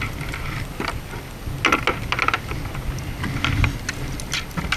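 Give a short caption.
Scattered light clicks and taps on the hard plastic deck of a BIC Trinidad sit-on-top kayak as hands and a dog leash move over it.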